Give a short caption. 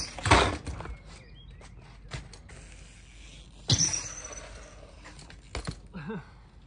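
A BMX bike being ridden and jumped on a concrete skatepark ramp: several sharp thumps and knocks of tyres and frame landing.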